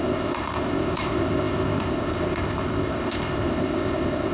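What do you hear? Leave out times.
A steady hum runs throughout, with scattered light clicks from a plastic spoon knocking against a stainless steel bowl as a creamy fruit salad is stirred.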